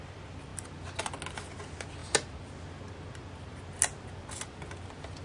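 Photo cards clicking against each other as they are handled and flipped through the stack: a few separate light clicks, the sharpest about two seconds in and another about three and a half seconds in.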